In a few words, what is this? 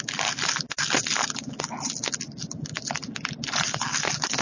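foil wrapper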